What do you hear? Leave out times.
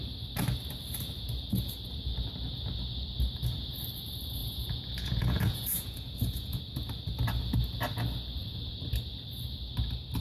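Scattered small clicks and knocks of screws and a screwdriver being handled on a laptop's plastic bottom case while screws are driven back in.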